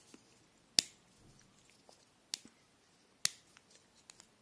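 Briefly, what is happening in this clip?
Pieces of a Cadbury White Buttons Easter egg's white chocolate shell handled and snapped by hand: faint clicks and shuffling of pieces.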